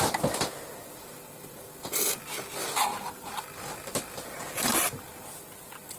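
About five short, dry rustling scrapes of a watercolour brush and hand working over cotton watercolour paper, the loudest about five seconds in.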